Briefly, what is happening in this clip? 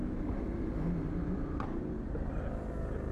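Motorcycle riding under way: a steady engine and wind rush with no breaks.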